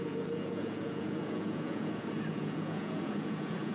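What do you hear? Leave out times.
Class 158 diesel multiple unit approaching and running past close by over a level crossing, its diesel engines droning steadily.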